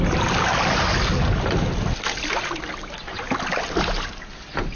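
Wooden paddle strokes in lake water beside a small rowing boat, with water splashing and lapping against the hull and a low rumble underneath. About two seconds in, the rumble stops abruptly and only quieter lapping water and a few light paddle splashes remain.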